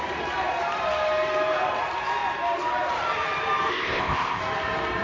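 Live sound of a basketball game in a gymnasium: many overlapping voices of players and spectators calling out, with players' shoes running on the hardwood court.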